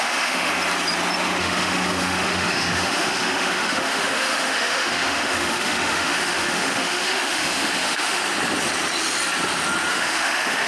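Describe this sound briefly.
Komatsu PC210 hydraulic excavators' diesel engines running steadily as they dig sand, the low engine note swelling now and then under load. Occasional short squeals and clanks come from the working machinery.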